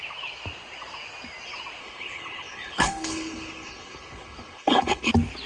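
A single shot from a PCP air rifle about two and a half seconds in: one sharp crack with a brief ring after it. About two seconds later come several loud knocks and rustles as the rifle is moved.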